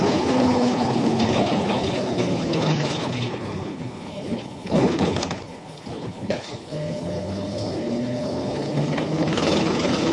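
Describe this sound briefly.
Budapest tram's traction motors whining, with wheel and track rumble.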